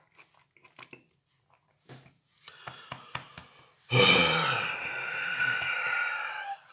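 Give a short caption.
Soft chewing and wet mouth sounds from eating mandarin segments.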